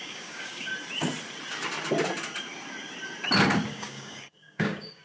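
A door being handled, with a few knocks and then a loud clattering rattle about three seconds in. Faint, short, repeated chirping runs underneath.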